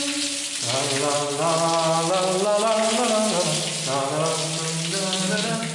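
A low voice singing a slow wordless tune in held notes that step up and down, over a steady hiss.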